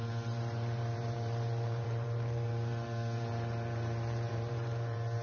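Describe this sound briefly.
Backpack brush cutter's small engine running steadily at cutting speed, a constant droning hum with no revving up or down as the line cuts through long grass.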